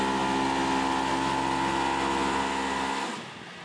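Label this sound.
UTV engine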